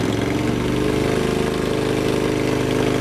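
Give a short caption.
2007 Yamaha V-Star 1300's liquid-cooled V-twin running at idle.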